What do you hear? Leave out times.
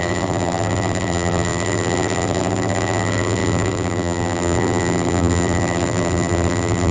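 Mi-8 helicopter running on the ground with its main rotor turning. Its twin turboshaft engines and rotor make a loud, steady rumble, with a high turbine whine held on two steady pitches.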